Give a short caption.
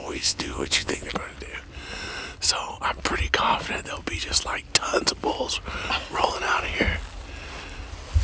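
A man whispering close to the microphone, in short phrases with pauses, over a steady low rumble.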